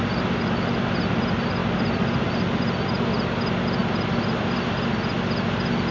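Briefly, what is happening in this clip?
Steady outdoor ambience: a continuous low machinery hum under a fast, even, high-pitched pulsing that does not change.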